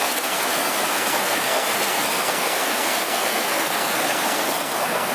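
A fast, shallow mountain brook rushing over rocks: a steady, even rush of water.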